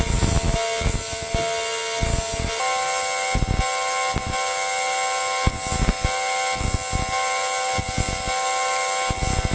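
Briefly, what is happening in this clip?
Belt grinder running with a steady whine while a steel seax blade is ground against the abrasive belt, with irregular scraping as the blade is worked on the belt.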